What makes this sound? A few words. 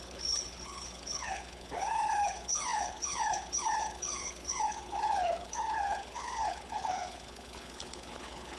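animal cries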